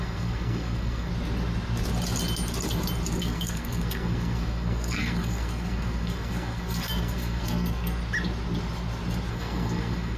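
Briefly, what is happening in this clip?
Budgerigar bathing in a clip-on plastic cage bath: scattered bursts of splashing and wing-flapping in the water.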